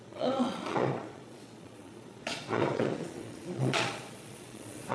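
Tableware knocking and clinking on a glass-topped table: a few separate knocks and sharp clicks of cutlery, plates and glasses, the loudest a heavy knock near the end.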